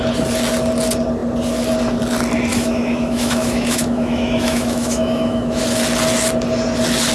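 Hairbrush pulled through wet, knotted hair: soft scratchy strokes, irregular and roughly one a second.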